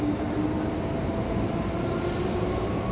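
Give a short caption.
MTR M-Train metro car heard from inside, pulling away from a platform: running noise with a whine from the traction motors that rises steadily in pitch as it gathers speed.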